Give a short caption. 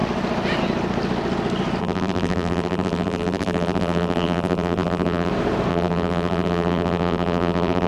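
A motor launch's engine running steadily at cruising speed, a constant low hum, with water washing along the hull.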